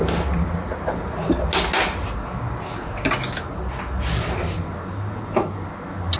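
Kingrinder K4 hand coffee grinder being handled while it is taken apart: sharp clicks and knocks of its parts as the powder bin comes off and the body is set down and picked up, the loudest two close together about one and a half seconds in. A low steady rumble runs underneath.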